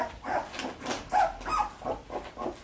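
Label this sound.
puppies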